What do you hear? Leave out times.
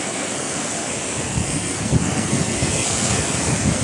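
Wind buffeting the microphone in gusts over the steady rush of ocean surf breaking.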